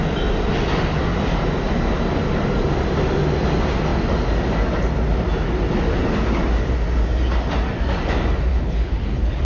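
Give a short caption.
New York City subway train running in an underground station, its rumble growing steadily louder.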